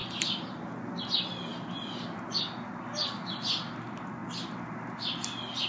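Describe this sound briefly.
House sparrows chirping: many short, high cheeps spread through the whole time, over a steady low hum.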